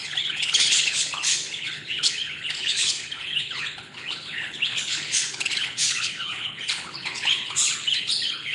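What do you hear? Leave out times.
Several budgerigars chirping and singing without a break, a dense overlapping stream of short, sharp, high calls.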